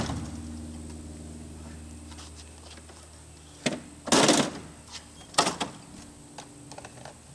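Push mower being lifted down from a pickup bed and set on the pavement: a few knocks and clatters, the loudest about four and a half seconds in, with another about a second later. Under them a steady low hum slowly fades.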